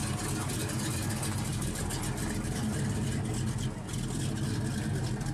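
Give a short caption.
1970 Mercury Cougar XR7 Eliminator's V8 running at low revs with a steady exhaust rumble as the car drives off slowly.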